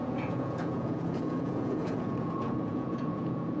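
Steady mechanical hum with a thin, steady high tone over it and a few faint clicks, around an Otis hydraulic elevator at its ground-floor landing.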